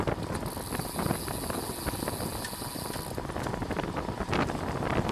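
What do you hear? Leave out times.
Wind rushing over the microphone of a camera on a racing bicycle at speed, with road noise and frequent short clicks and rattles.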